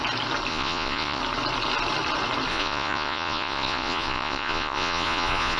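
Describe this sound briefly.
Flour-coated chicken pieces deep-frying in a pan of hot oil: a steady sizzling hiss of bubbling oil that grows louder as more pieces go in.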